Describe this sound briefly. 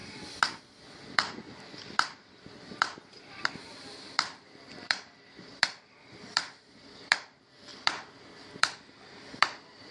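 Hammer striking a steel form stake over and over, each blow a sharp ringing clank, driving the stake in to hold a concrete slab form.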